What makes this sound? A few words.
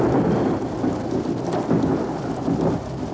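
thunderstorm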